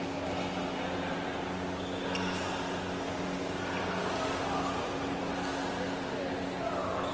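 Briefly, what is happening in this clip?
Badminton doubles rally: sharp racket strikes on the shuttlecock and shoe squeaks on the court floor, over the chatter of spectators and a steady low hum in a large hall.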